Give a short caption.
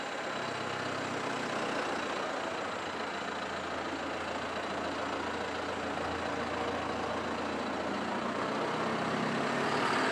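John Deere 6105R tractor's four-cylinder diesel engine idling steadily.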